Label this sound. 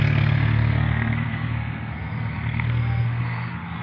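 vehicle engine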